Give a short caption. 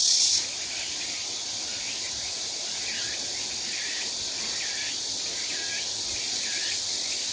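Late-summer insect chorus.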